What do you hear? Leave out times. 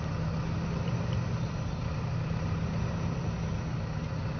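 JCB backhoe loader's diesel engine idling steadily while the machine stands still.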